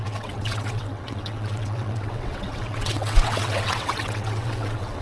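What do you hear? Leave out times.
Water splashing and trickling in irregular bursts over a steady low hum.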